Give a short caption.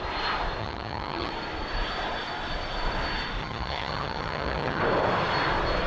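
Boeing 737-800's CFM56-7B jet engines during the landing roll: a steady rushing noise under a high, steady whine.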